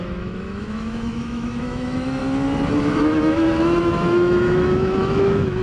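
BMW S1000RR's 999 cc inline-four engine accelerating hard, its pitch climbing steadily for about six seconds and easing off slightly near the end.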